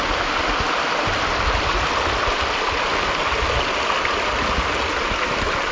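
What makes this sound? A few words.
stream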